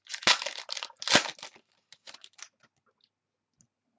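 Football trading cards being handled and flicked through by hand: quick papery rustles and clicks of card stock, with two sharp taps about half a second and just over a second in.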